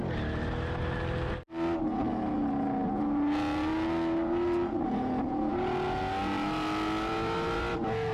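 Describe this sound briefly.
C5 Corvette's LS1 V8 revving hard in a string of short clips that cut off abruptly several times, with tyres squealing and skidding through a burnout. Later the engine note rises and falls steadily, heard from inside the cabin.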